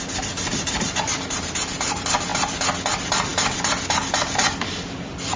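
Marker tip hatching back and forth on paper, a quick rubbing scratch at several strokes a second that stops about four and a half seconds in.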